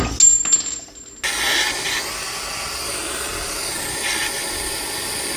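Metal parts clattering on a hard surface: three sharp metallic clanks, the last leaving a short high ring. About a second in, a steady hiss starts and runs on unchanged.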